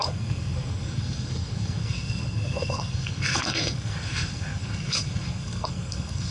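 A few sharp clicks and a short rustle about three seconds in, over a steady low background hum.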